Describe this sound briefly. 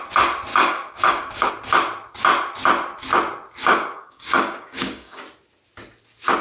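Kitchen knife dicing a white onion on a wooden cutting board.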